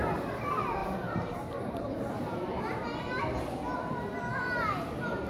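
A crowd of children chattering at once, many high voices overlapping and echoing in a large hall.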